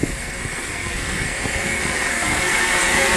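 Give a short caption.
Pesa Gama 111Ed electric locomotive running light past a station platform while shunting.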